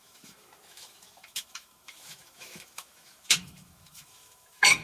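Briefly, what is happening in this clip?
A backpack and camping gear being set down and handled on a wooden floor: rustling of fabric and straps with scattered knocks and clunks.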